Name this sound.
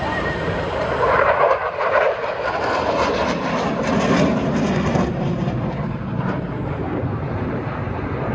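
airplane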